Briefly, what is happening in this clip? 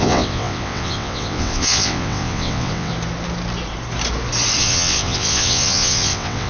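Aerosol cooking spray hissing.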